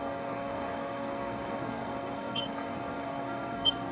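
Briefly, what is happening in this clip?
Haas CNC control pendant's keypad beeping as keys are pressed.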